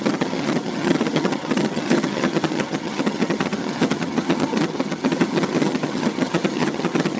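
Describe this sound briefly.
Fireworks display: a dense, continuous barrage of rapid bangs and crackling from shells and comets fired in quick succession.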